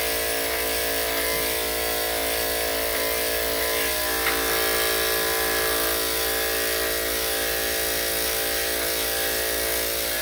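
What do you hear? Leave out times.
Corded electric dog grooming clippers running with a steady, even buzz as they shave a small dog's coat.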